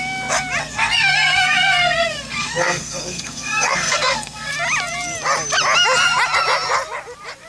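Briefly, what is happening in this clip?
A team of Inuit sled dogs tethered on a chain, whining and barking with many voices at once, their cries rising and falling in pitch.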